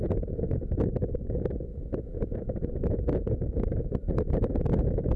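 Wind buffeting the microphone of an action camera on a moving motorcycle, a gusty low rumble over the bike's road noise, growing a little louder near the end.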